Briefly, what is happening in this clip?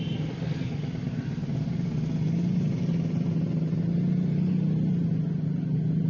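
Engine and road noise of a vehicle driving through town traffic.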